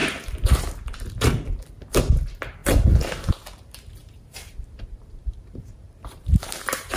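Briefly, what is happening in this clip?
Pink slime being squeezed and kneaded by hand.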